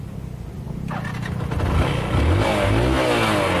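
Motorcycle engine starting about a second in, then revved, its pitch rising and falling as the throttle is blipped.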